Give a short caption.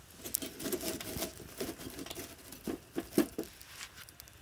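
Split firewood knocking and clattering against a stainless steel Firebox G2 folding wood stove as logs are fed into the fire, in irregular knocks.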